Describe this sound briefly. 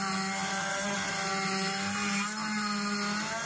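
Die grinder running loud and steady with a high whine, grinding drilling burrs off the inside of a freshly drilled suspension shackle hole. Its pitch wavers slightly as it bears on the metal.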